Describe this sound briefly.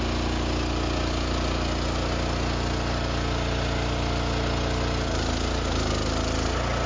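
An engine running steadily at a constant speed.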